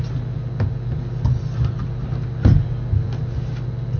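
Scattered clicks and knocks of a laptop motherboard being handled and turned over on a workbench, with one louder knock about two-thirds of the way in, over a steady low hum.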